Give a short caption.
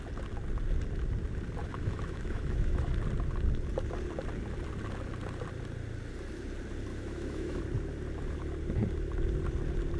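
Steady rushing noise of a Honda Vario 125 scooter riding through a heavy rainstorm: wind on the microphone, rain and water off the wet road, with small rain ticks throughout.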